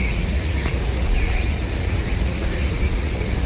Birdsong, Gradually go down, Sony PCM D50 + Soundman OKM II